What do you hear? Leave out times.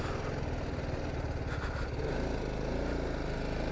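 TVS Apache RR310's single-cylinder engine running at low revs as the bike rides slowly over a dirt track, its note shifting a little with the throttle.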